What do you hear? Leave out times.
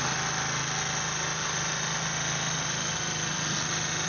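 China-made 70cc single-cylinder four-stroke motorcycle engine of the Honda CD70 type idling steadily, with a new timing chain, tensioner rod, tensioner roller and oil pump gear just fitted.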